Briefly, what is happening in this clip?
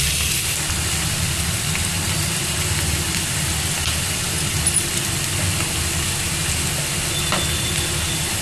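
Chopped onions frying in hot oil in a kadai.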